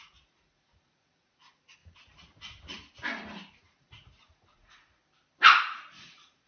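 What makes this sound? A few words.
dog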